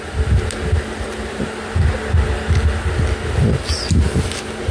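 Handling sounds from building with plastic toy bricks: repeated dull low knocks of hands and parts against the tabletop and a few sharp plastic clicks. There is brief papery rustling of the instruction sheet near the end, all over a steady low hum.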